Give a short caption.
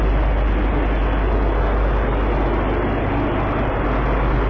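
Ship's engine running steadily, a loud low hum under a dense rushing noise.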